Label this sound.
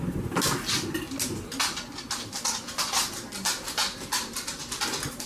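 packaging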